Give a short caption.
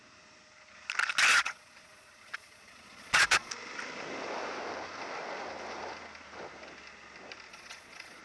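Yamaha Super Tenere adventure motorcycle rolling down a rough dirt and gravel trail, its tyres crackling over loose stones.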